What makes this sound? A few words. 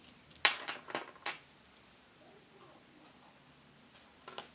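clink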